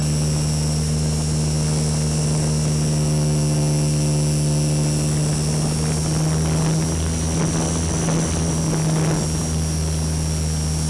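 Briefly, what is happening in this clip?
Radio-controlled Super Cub model plane's motor and propeller running steadily in flight, heard from a camera mounted on the plane: a loud, even drone with a thin high whine above it.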